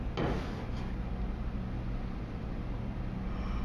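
Steady low hum of an overhead projector's fan, with one short knock about half a second in as a glass bottle in its balancing holder is set down on the bench.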